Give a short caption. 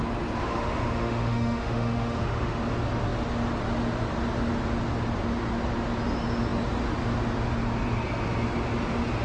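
Electric commuter train at a railway station platform, giving a steady hum with a constant low tone over a rumble.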